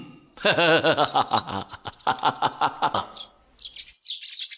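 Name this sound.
birds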